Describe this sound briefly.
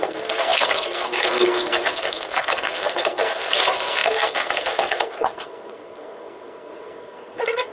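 Wet crackling and squelching from a water-soaked polymer flood bag (sandless sandbag) being handled and pressed in a wheelbarrow of water, in two stretches with a single sharp click between them.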